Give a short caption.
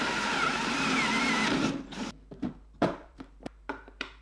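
Cordless drill with a hole saw cutting into a thin plastic container lid, running in stretches with a steady motor whine and stopping and starting in short bursts between them.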